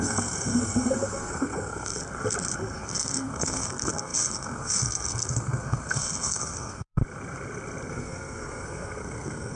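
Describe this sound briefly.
Underwater ambience of a scuba dive: a diver's regulator breathing, with repeated hissing breaths and rushing swells of exhaled bubbles.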